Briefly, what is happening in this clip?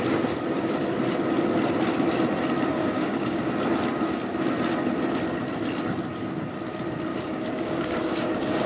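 T class diesel locomotive's engine droning steadily as it shunts a rake of box wagons.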